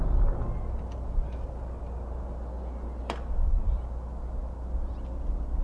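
Low rumble of wind on the microphone, with a sharp click about three seconds in and another near the end, where the rumble grows louder.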